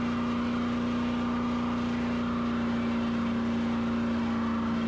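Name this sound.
truck engine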